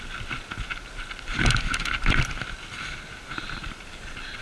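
BMX bike rolling down a bumpy dirt trail: tyre and frame rattle with a faint steady high tone, and two loud jolts about half a second apart around the middle as it hits bumps.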